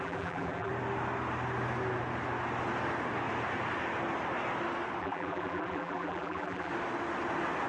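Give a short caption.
Dense motorway traffic, with many cars, vans and lorries passing in a steady rush of engine and tyre noise.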